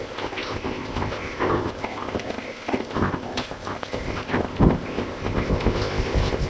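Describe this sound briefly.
Wind buffeting the microphone over a low, uneven rumble with scattered knocks.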